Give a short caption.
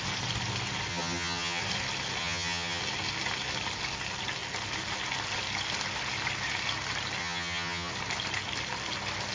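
Paneer cubes sizzling steadily as they shallow-fry in hot oil in a nonstick frying pan.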